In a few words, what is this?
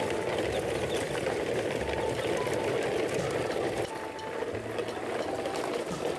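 toy truck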